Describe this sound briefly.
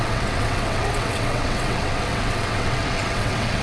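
Steady low machine hum and room noise, like a dining room's ventilation or air conditioning running.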